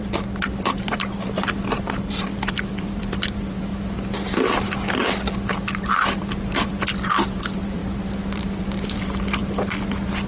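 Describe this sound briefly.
Close-miked mouth sounds of eating fried chicken.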